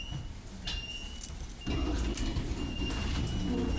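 Tram standing at a stop, heard from on board: a low rumble with a thin high tone coming and going, then about two seconds in a louder mechanical running noise starts up and carries on.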